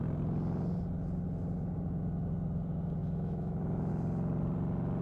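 Motorcycle engine running steadily at cruising speed, heard from the rider's own bike, its pitch holding even with no change in throttle.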